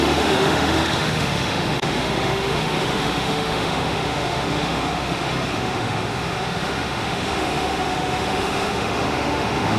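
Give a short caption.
Honda motorcycle engine running steadily while riding through city traffic.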